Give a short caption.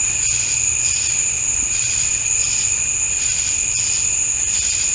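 Crickets singing in a steady night chorus.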